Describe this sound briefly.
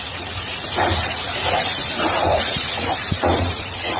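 Wet ground masala paste sizzling in hot oil in a pan, a loud steady hiss.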